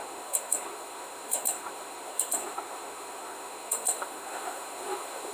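Computer mouse clicking four times, each click a pair of quick ticks, against near silence.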